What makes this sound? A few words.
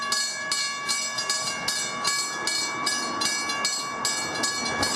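crossing bell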